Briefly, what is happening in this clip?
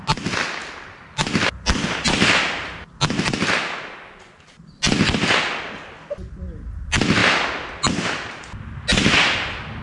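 Gunshots, about a dozen sharp cracks at uneven intervals, each with a trailing echo.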